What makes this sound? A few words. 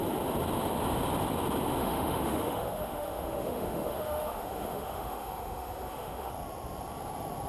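wind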